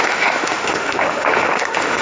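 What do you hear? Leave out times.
Leaves and branches brushing and crackling against gear as a person pushes through dense undergrowth on foot, with twig snaps and footfalls.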